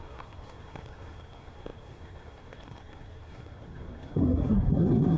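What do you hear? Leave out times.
A faint, low, steady rumbling drone from a horror short's soundtrack.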